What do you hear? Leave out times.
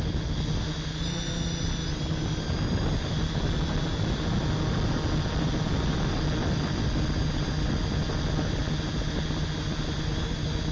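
Hexacopter's six brushless motors and 11x5.5 propellers running steadily in flight, heard close up from a camera on the frame.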